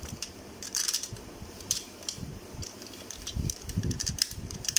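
Plastic parts of a G1 Sixshot Transformers figure clicking and knocking as they are swung and snapped into place by hand during transformation. Scattered light clicks, busiest about three and a half to four and a half seconds in.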